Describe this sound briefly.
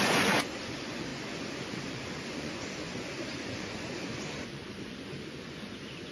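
Creek water running, a steady rushing.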